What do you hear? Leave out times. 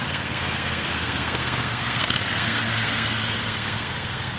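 1979 Moto Guzzi Spada's air-cooled V-twin running steadily at low speed as the heavily laden touring bike rolls past.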